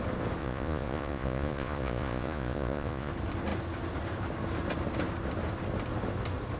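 Motorhome's engine running at low speed as it drives off, heard from inside the cab as a steady low rumble with a faint steady hum. Rain and the windscreen wipers make scattered light ticks on the wet glass.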